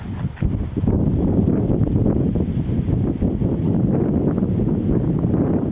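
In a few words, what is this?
ambient noise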